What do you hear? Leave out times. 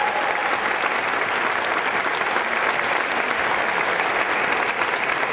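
Audience applauding: a roomful of people clapping steadily and evenly.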